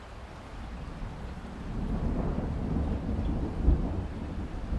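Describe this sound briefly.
Steady rain falling.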